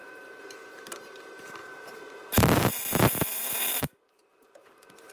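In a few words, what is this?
MIG welder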